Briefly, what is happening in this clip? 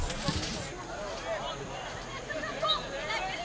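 Scattered shouts and calls from players and spectators around an outdoor soccer match.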